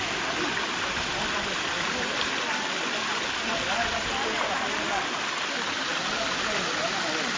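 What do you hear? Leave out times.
Steady rushing of water among rocks on a seashore, with people's voices talking indistinctly now and then.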